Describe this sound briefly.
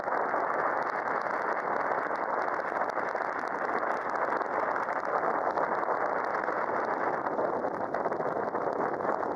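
Steady rushing noise of a small open tour boat under way on a river, with wind on the microphone.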